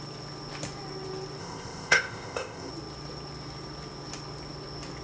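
Metal kitchen tongs clicking against a pot a couple of times while turning chicken pieces in adobo sauce, over a steady low hum.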